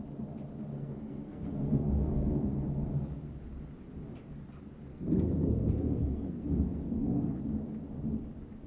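Thunderstorm: low thunder rumbling over falling rain. It swells about one and a half seconds in, then a sudden louder peal about five seconds in rolls on for around three seconds.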